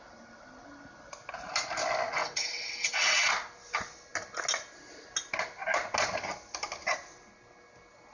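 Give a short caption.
ADIC FastStor 2 tape autoloader's internal robotic mechanism running an import to a slot: a string of short motor whirs and sharp clicks as it moves a tape cartridge.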